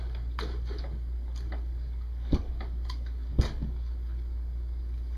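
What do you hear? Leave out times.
A cat batting and grabbing at a dangling toy bird made of straw and feathers: scattered light taps and rustles.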